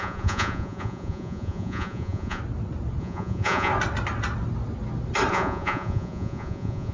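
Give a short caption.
Metal parts of a Weber Genesis II LX gas grill clinking and knocking as it is assembled by hand.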